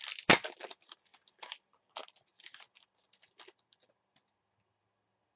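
A stack of trading cards being handled and flicked through, cards sliding and snapping against each other in a quick run of papery clicks and rustles. The sound is loudest about half a second in and thins out after about four seconds.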